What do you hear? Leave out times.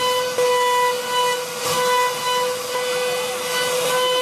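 CNC router spindle whining at a steady high pitch as its bit carves a relief pattern into a solid wood panel, with the rasp of the cut swelling and fading as the bit moves through the wood.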